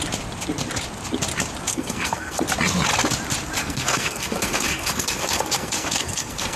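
Hoofbeats of a grey horse trotting on a sand arena, a steady run of dull strikes that grows louder as the horse passes close, with a brief louder rush of noise about halfway through.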